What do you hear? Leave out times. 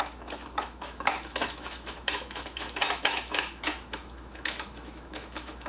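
Small irregular clicks and taps of screws being threaded by hand into a metal spoiler mounting bracket against a motorcycle's fairing frame, over a steady low hum.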